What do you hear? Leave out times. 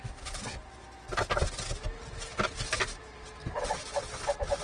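Wet wipe rubbing and squeaking over a plastic radio-cassette cabinet.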